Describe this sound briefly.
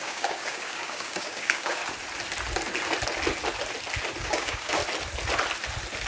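Heavy rain falling, heard faintly: a steady hiss of rain with many individual drops ticking and pattering through it.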